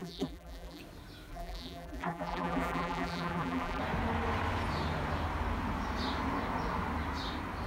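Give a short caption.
Small birds chirping faintly, with a few sharp clicks from the screwdriver and screw being worked out of the rusty hand punch.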